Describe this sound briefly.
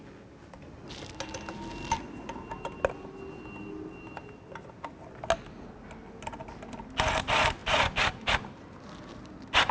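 Cordless ratchet run in short bursts to tighten the nut on a flange clamp.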